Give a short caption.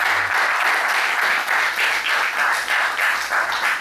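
Audience applauding.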